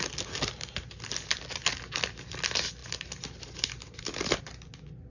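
A Magic: The Gathering booster pack's foil wrapper being torn open and crinkled in the hands: a dense run of sharp crackles that dies down about four and a half seconds in.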